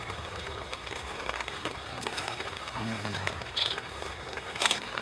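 African wild dogs feeding on an impala carcass: faint, scattered wet clicks and crackles of tearing and chewing, with a brief high chirp about three and a half seconds in and a short, louder crackle about a second later.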